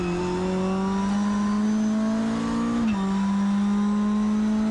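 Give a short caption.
Mitjet 2L race car's engine heard from inside the cockpit, pulling hard up through the gears.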